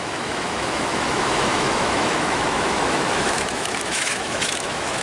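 Fast river water rushing over rocks in rapids, a steady loud rush, with a few short scratchy sounds from about three and a half to five seconds in.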